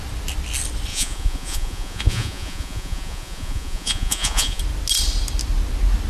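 Small metal parts being handled on a hardboard workbench: scattered light clicks and clinks as a threaded rod, aluminium spacers and a black weight are picked up and set down. There is a soft knock about two seconds in and the sharpest clink about four and a half seconds in.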